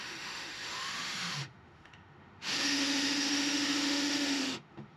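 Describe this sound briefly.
Cordless drill running in three bursts.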